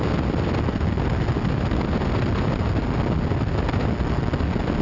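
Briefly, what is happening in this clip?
Quicksilver Sport 2S ultralight's engine and pusher propeller running steadily at cruise in flight, under heavy wind rush on the strut-mounted microphone.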